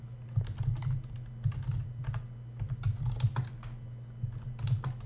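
Computer keyboard being typed on: irregular short key clicks as a date is entered, over a steady low electrical hum.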